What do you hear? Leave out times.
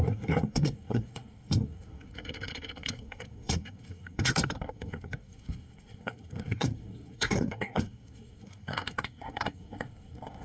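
Steel parts of a hydraulic excavator thumb (cylinder, bracket, bolts) clinking and knocking as they are handled and fitted by hand: irregular sharp taps and clanks.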